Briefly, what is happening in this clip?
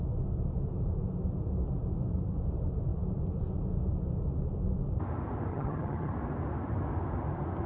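Steady noise of a jet airliner in flight heard from inside the cabin, engines and airflow together.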